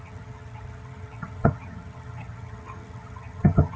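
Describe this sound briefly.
Computer mouse clicking.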